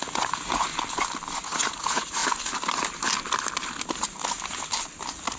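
A utensil stirring a freeze-dried meal in its foil pouch to mix in the hot water, making quick, irregular scraping and crinkling clicks.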